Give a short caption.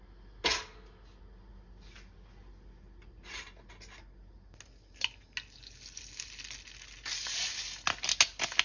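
Home cooking sounds.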